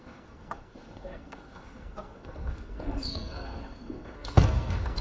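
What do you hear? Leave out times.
Table tennis rallies: a plastic ball clicking off bats and the table in quick runs, echoing in a large gymnasium, with background voices of players at other tables.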